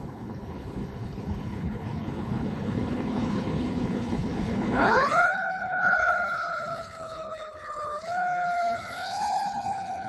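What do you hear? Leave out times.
Fire engine's diesel engine running and building up as the truck pulls off.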